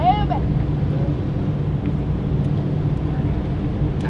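Steady low hum of the steamship SS Alpena's machinery as she passes close by. Near the start there is a brief high call that rises and falls.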